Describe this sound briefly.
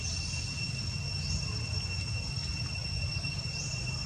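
Insects droning steadily at two high pitches.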